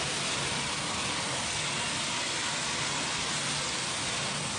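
Gas turbine engine of a turbine-powered modified pulling tractor running while the tractor stands at the end of its pull, a steady, even hiss.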